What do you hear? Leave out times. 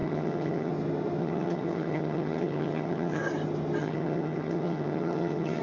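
Airliner cabin noise from the jet engines running steadily at ground idle, a constant loud rush with two steady low hums and no change in power.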